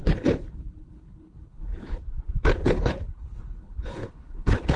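Nylon paracord being handled and pulled while a tarp tensioner knot is tied, in about five short rustling scrapes.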